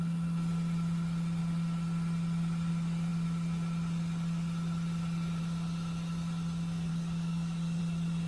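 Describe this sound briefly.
K40 CO2 laser engraver running a job.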